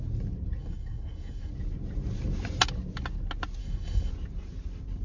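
Low rumble of a 2017 Hyundai Tucson driving, heard from inside the cabin, with a few sharp clicks about three seconds in.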